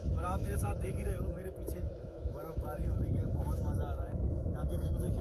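Wind buffeting the camera microphone, a loud, gusty low rumble, with a man's voice heard in short snatches over it.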